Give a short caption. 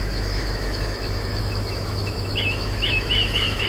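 Insects chirping outdoors.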